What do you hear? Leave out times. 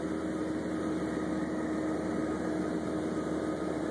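Cessna 172's piston engine and propeller droning steadily in level flight, heard inside the cabin.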